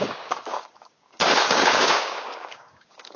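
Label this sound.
pistol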